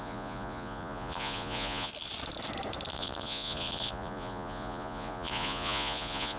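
Spinning reel's drag ratcheting in rapid high-pitched clicks as a hooked fish takes line: one run of about two seconds and a shorter one near the end. The angler takes the fish for a catfish.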